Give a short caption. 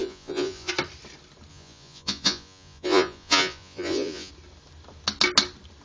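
Metal cookware clattering: about a dozen irregular sharp knocks of a utensil against a metal pot, each with a short ringing tone.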